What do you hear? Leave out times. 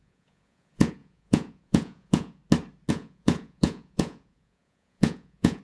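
Hammer striking the spine of a thin utility-knife blade set in the seam of a hard plastic Master Lock 410 lockout padlock body, driving it in to split the case. Sharp metal-on-metal blows: one on its own.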